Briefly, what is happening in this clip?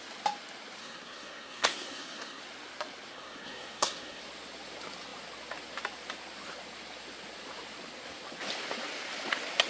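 Steady rushing of running water.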